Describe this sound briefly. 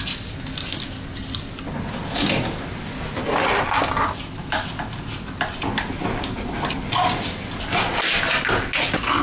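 Scattered light clicks and clatter of small 3D-printed plastic RC chassis parts, screws and a hex driver being handled and fitted during assembly.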